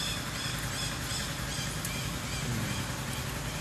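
Steady low hum of an idling engine, with a run of short high bird chirps, about two or three a second, in the first second and a half.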